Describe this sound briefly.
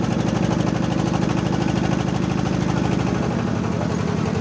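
A motorboat's engine running steadily with a rapid, even beat, with water rushing along the hull.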